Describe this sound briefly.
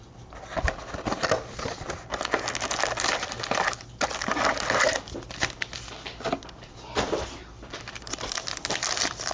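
Trading-card packaging being handled and opened.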